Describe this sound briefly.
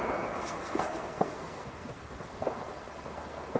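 Heavy salute firecracker burning through its flame stage.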